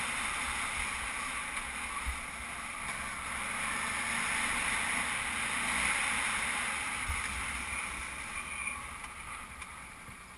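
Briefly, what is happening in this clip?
Wind rush on a helmet-mounted camera while riding a Suzuki V-Strom 650 motorcycle on a sandy trail, with engine and tyre noise underneath.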